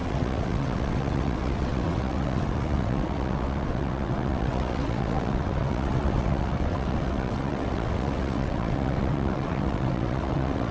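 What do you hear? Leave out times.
Steady low hum of the passing container ship Quezon Bridge's engine, over an even wash of water and wind noise.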